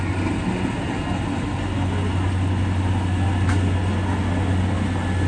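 Kubota combine harvester's diesel engine running at a steady pitch as the machine cuts rice, a constant low hum.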